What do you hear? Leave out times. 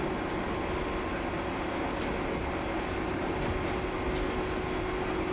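Electric commuter train running between stations, heard from inside the car: a steady, loud running noise with a constant hum underneath.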